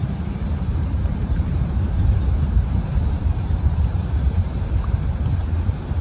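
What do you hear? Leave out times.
Steady outdoor background noise: a low rumble with faint, steady insect chirring high above it.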